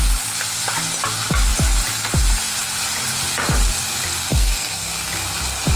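Govinda rice frying in ghee in a kadai, sizzling steadily while it is stirred, with a sharp scrape of the stirring stroke against the pan every half second to a second.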